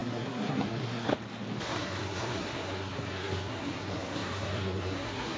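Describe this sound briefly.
Boat engines with wind on the microphone and water rushing.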